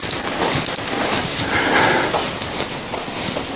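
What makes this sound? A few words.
golf putt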